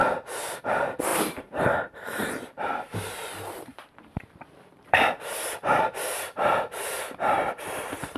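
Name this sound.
panting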